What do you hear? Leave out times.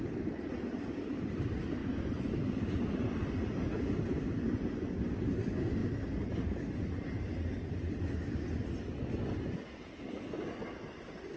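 Freight train rolling past, a steady low rumble of railcars on the rails.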